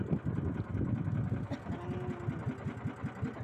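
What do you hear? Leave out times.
Small boat engine running slowly.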